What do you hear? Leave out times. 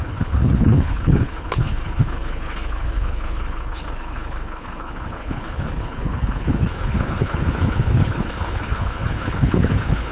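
A vehicle engine running steadily.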